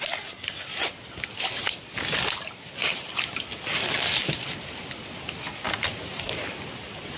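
Steady high-pitched drone of swamp insects, broken by a scatter of sharp clicks and taps as the fishing pole and a hooked climbing perch are handled and the fish is swung in to the hand.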